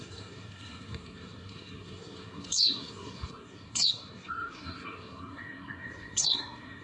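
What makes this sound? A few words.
white-eye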